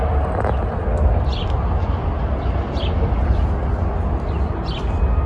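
Chickens dust bathing, scratching and shuffling loose soil and feathers. Short high bird chirps come about every one and a half seconds over a steady low rumble.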